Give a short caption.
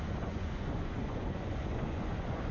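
Wind buffeting on the microphone over steady road-traffic noise, heard from a moving vehicle in city traffic. A few brief high-pitched beeps sound now and then.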